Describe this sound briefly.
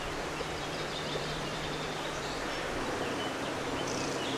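Outdoor ambience: a steady rushing hiss with a few faint, scattered bird chirps.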